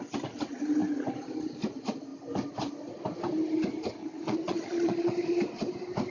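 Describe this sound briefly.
Meitetsu 1000/1800 series eight-car electric train departing and accelerating past: rapid clickety-clack of wheels over rail joints.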